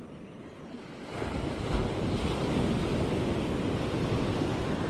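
Ocean surf: a wave breaks and washes up the beach around the wading angler. The rush of water rises sharply about a second in and stays loud.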